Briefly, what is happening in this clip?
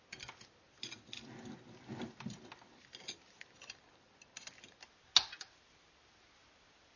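Nickel anode plates and alligator clips clinking and clicking against a glass jar as they are fitted over its rim, with soft handling noises between. A few sharp clinks stand out.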